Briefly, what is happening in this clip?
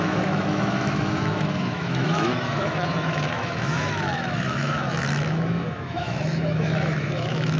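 Demolition-derby car engines running and revving together, pitch rising and falling, with sudden knocks as the cars collide. Spectators' voices are mixed in.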